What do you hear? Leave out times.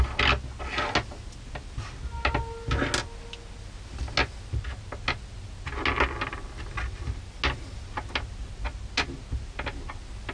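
Small metal drill-bit depth stop collars clinking and clicking as they are handled and set down one by one on a workbench, with short bursts of plastic bag rustling.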